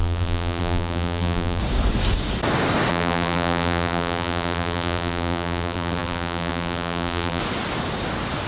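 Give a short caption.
Ocean surf breaking and washing ashore in a steady rush, with wind buffeting the microphone at times.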